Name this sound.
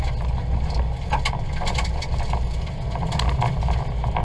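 car engine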